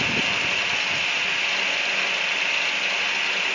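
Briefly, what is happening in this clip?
Firewood saw-and-splitter machine running steadily.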